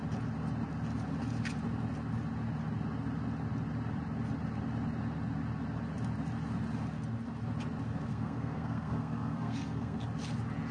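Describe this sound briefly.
A vehicle engine idling steadily.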